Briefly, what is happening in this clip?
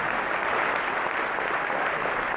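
A theatre audience and the cast on stage applauding steadily, a dense crowd of clapping hands.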